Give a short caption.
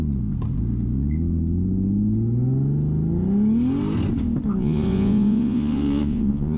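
BMW E30's turbocharged M50 inline-six accelerating hard, heard from inside the cabin.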